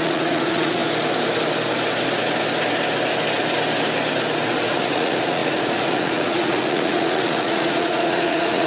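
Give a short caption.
New Holland combine harvester running steadily while cutting lodged rice: a continuous engine and machinery drone with a few steady whining tones.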